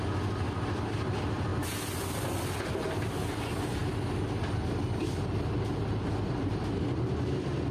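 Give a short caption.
Interior of an old Ikarus articulated diesel bus, in poor condition, under way: a steady engine drone with a strong low hum and rattling.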